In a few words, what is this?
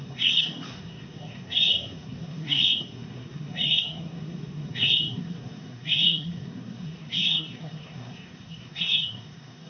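bird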